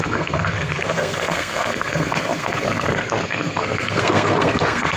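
Milk boiled down nearly dry to a thick, grainy mass, bubbling and popping in a cooking pot as a wooden spoon is drawn through it. The many small, irregular pops are the last of the milk's water cooking off, just before sugar and ghee go in.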